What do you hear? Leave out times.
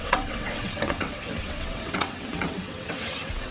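Onion and ginger-garlic masala sizzling in oil in a pot, with ground spices freshly added for frying. A metal spoon stirs through it, scraping and knocking against the pot now and then.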